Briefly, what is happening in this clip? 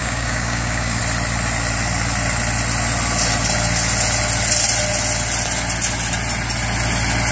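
Goldoni Aster 45 compact tractor's engine running steadily under load, driving a rear-mounted Sicma TE 160 flail mower that shreds grass, with a steady high whir and occasional crackles from the cutting.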